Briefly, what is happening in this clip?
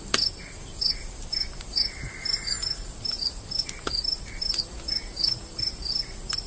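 Crickets chirping at night.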